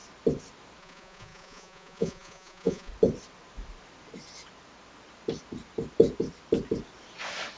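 Dry-erase marker drawing on a whiteboard: a faint run of short, separate taps and strokes as lines and labels are drawn, coming faster in the second half.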